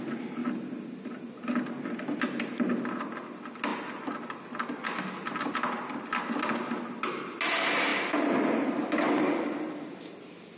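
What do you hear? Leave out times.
Small clicks and scrapes of hands loosening hand-tightened nuts on the plastic air-flow cover panel inside a Whirlpool frost-free refrigerator's freezer.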